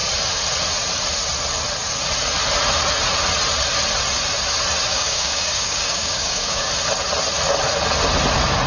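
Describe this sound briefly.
A firework spraying a column of sparks.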